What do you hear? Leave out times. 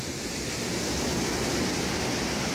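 Sea waves breaking and washing up the beach, two surges swelling and dying away, with wind buffeting the microphone.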